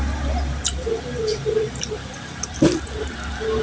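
Close chewing and wet mouth sounds of a man eating mutton curry and rice by hand, with squelches of the food and a few sharp clicks, the loudest about three seconds in and another near the end.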